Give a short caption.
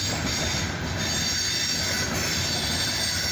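Loaded CSX open hopper cars of a rock train rolling past: a steady rumble of steel wheels on rail.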